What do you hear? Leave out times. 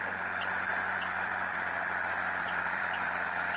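Large farm-type tractor's diesel engine working hard under load while towing a heavy skid building up a steep hill.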